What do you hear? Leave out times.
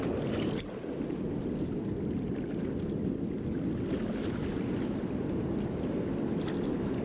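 Steady rush of a swollen, fast-flowing river in high current, mixed with wind on the microphone.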